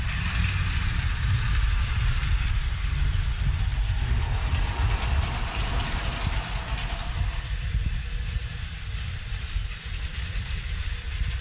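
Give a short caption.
Battery-powered Plarail toy trains running on plastic track. The small motors and wheels give a steady whirring clatter over a low rumble, growing louder a few times.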